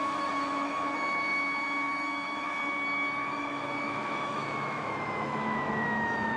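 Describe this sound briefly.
Fire engine siren holding one steady tone.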